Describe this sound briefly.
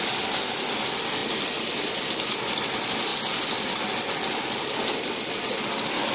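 Vegetable skewers sizzling in hot oil in a frying pan: a steady loud sizzle.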